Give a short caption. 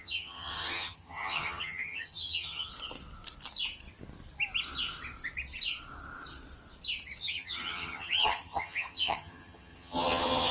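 A brood of domestic goslings peeping constantly, many short high calls overlapping as they feed.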